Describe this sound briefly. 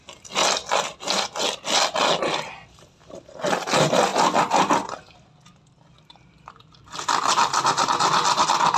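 A whole murrel (snakehead) fish rubbed hard back and forth against a rough floor, a rasping scrape in quick strokes, scouring the slime off its skin. It comes in several bouts.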